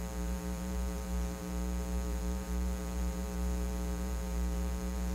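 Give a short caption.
Steady electrical mains hum: a low, unchanging buzz with a stack of overtones above it, and a faint hiss.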